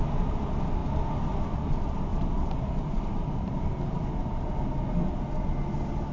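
Running noise heard inside a Class 455 electric multiple unit carriage: a steady low rumble with a faint steady tone above it.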